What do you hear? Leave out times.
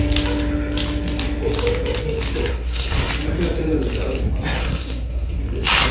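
Plastic candy wrapper crinkling in a child's fingers as she works to open a small piece of hard candy: faint, irregular crackles throughout.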